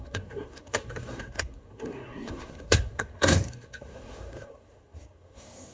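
A metal under-dash support bracket being wiggled and pulled free, giving a series of clicks, knocks and rattles, with the loudest knocks a little past halfway.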